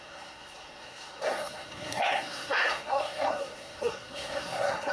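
A dog's short barks and yips, an irregular string of them starting about one and a half seconds in, the loudest two just after two seconds.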